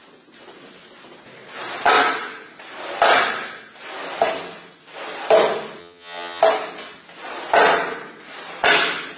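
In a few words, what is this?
squeegee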